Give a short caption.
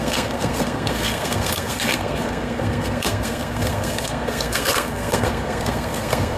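Cardboard record mailer being torn open and handled by hand: scattered sharp tearing and crackling sounds.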